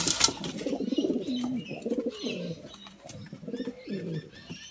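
Domestic pigeons cooing, a run of low, rolling coos one after another.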